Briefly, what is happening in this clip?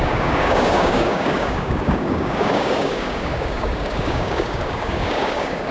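Wind buffeting the microphone over the steady wash of choppy sea waves.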